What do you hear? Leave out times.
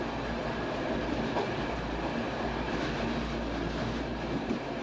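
E14000 electric multiple unit running along the line, heard from inside its rear cab: wheels clattering on the track under a steady humming tone.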